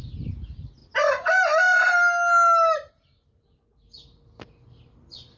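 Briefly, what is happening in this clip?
Orpington and Marans roosters crowing.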